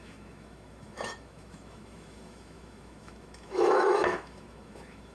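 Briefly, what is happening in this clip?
A ceramic pie dish moved across the countertop.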